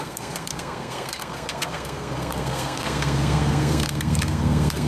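Clear plastic clamshell food boxes being handled and pressed shut, giving a scatter of sharp plastic clicks and crinkles. From about three seconds in, a vehicle engine hums loudly underneath, then cuts off suddenly near the end.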